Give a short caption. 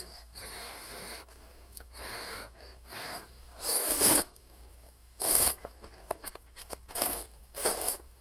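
Close-up eating sounds of a bowl of noodles with spicy and sour chicken offal: wet chewing with crunches, and noodles being slurped.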